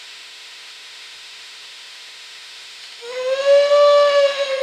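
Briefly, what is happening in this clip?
Steam locomotive whistle sounding as the train nears an unguarded level crossing, where trains must whistle.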